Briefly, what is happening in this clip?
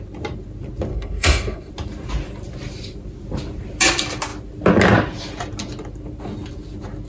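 Side cutters snipping through the thin PVC-insulated wires of a computer ATX power supply and knocking on a wooden worktop. It comes as a few sharp clicks and knocks.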